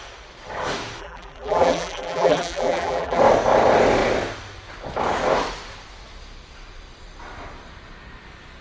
Beitou, Taipei - Being renovated house
Beitou District, Taipei City, Taiwan, 15 October 2012, 11:24